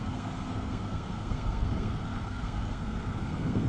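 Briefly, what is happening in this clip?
Bizon Z110 combine harvester at work: its diesel engine and threshing machinery make a steady, loud drone with a constant low hum.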